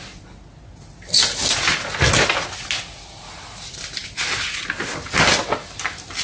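Sheets of paper being slid and handled on a table, rustling in two bursts of a second or two each.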